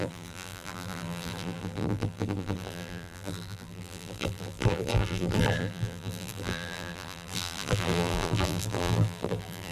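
Irregular light knocks and rustling of handling as gloved hands and the camera move around a plastic consumer unit, with a cluster of sharper knocks about halfway through and more near the end.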